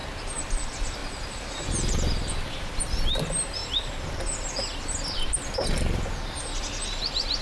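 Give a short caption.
Small songbirds chirping and twittering in short, high calls throughout, over a low outdoor background rumble.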